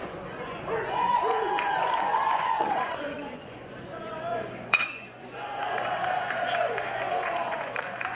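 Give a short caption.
Spectators talking and calling out.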